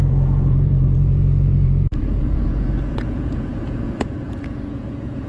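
Truck's diesel engine idling steadily. About one and a half seconds in, the sound cuts off abruptly and gives way to a quieter engine rumble with a few sharp clicks.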